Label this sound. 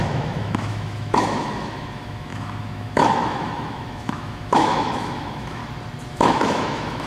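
tennis ball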